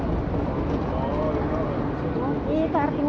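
Busy public-space ambience: a steady low rumble with background chatter, and a voice speaking clearly near the end.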